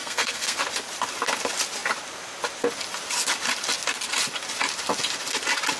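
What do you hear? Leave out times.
A parcel wrapped in plastic packing tape being handled and turned over on a paper-covered table: irregular crinkling and rustling, with many light taps and clicks.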